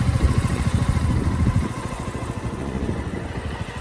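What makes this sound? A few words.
motorcycle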